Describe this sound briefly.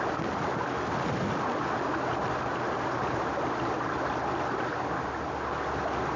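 Steady rush of flowing river water.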